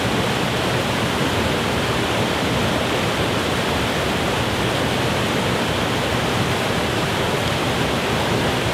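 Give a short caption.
Small waterfalls cascading over rock ledges into pools: a steady rush of falling water.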